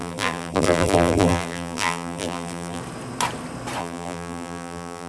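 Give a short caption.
Metal tongs clinking and scraping against a steel sauté pan while tossing fettuccine in a thick cream sauce.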